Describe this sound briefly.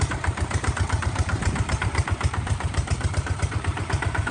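Two-wheel walking tractor's single-cylinder diesel engine running steadily under load as it pulls a disc plough through wet paddy mud, with a rapid, even chugging.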